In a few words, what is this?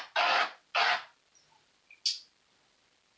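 paintbrush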